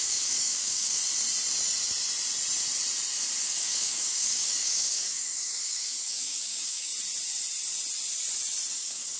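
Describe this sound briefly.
A pressure cooker venting steam.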